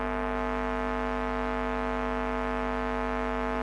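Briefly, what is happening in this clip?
Steady electrical buzzing hum from the sound system, with many even tones and no change in pitch or level.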